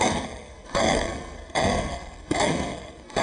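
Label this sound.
airsoft gun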